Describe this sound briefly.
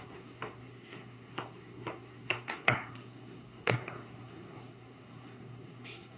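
Knife cutting through layered paxlava dough.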